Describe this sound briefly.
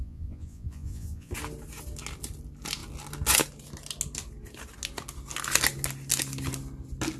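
Bakugan trading-card booster pack wrapper being handled and torn open, with irregular crinkling and tearing.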